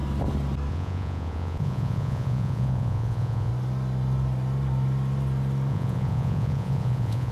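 Engine of a side-by-side off-road vehicle driving through snow: a steady low drone that shifts to a slightly different note about one and a half seconds in.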